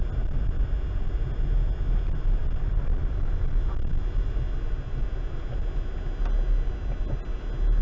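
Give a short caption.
Car driving slowly, heard from inside the cabin: a loud, steady low rumble of engine and tyres on the road that swells and eases as it goes.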